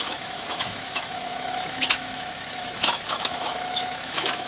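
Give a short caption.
John Deere 2038R compact tractor's three-cylinder diesel running steadily, with a steady whine, as its backhoe bucket digs at a small stump.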